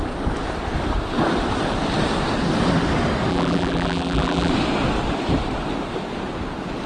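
Sea waves breaking and washing over boulders, the surf swelling a second or so in and easing near the end, with wind buffeting the microphone throughout.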